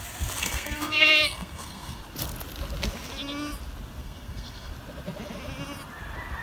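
Goats bleating: one loud, wavering bleat about half a second in, then two fainter, shorter bleats a few seconds later.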